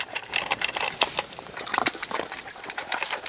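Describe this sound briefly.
Doberman eating from a plastic slow-feeder bowl: a quick, irregular run of small crunches and clicks as it chews food and its teeth and muzzle knock against the bowl.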